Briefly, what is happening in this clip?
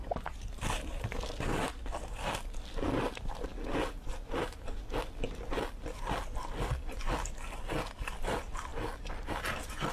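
Close-miked biting and chewing of frozen milk ice: a dense, irregular run of brittle crunches as frozen pieces are bitten and crushed between the teeth.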